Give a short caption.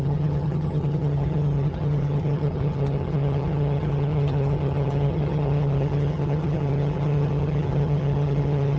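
Semi truck's diesel engine running steadily at highway cruising speed, a constant low drone with road noise, heard from inside the cab.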